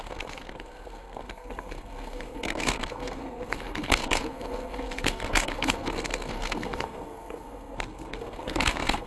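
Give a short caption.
Mountain bike rolling along a dirt trail: steady tyre and riding noise with frequent sharp clicks and knocks as the bike rattles over bumps and roots.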